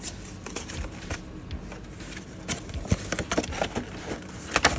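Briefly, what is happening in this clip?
Small cardboard boxes and packaging being handled on a desk.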